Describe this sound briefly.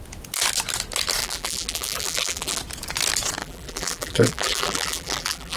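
A Pokémon trading-card booster pack's shiny foil wrapper being torn open and peeled by hand, crinkling in several separate bursts of rustle.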